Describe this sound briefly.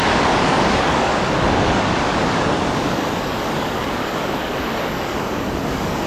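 Ocean surf breaking and foam washing up a sand beach.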